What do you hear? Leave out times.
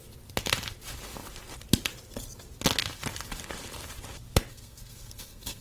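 Blocks of dyed gym chalk squeezed and crumbled by hand: dry crunching and crackling with many sharp snaps as pieces break off.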